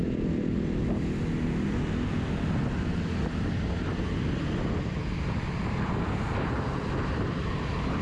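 Wind rushing over the microphone of a bicycle rider coasting downhill, a steady low rumble.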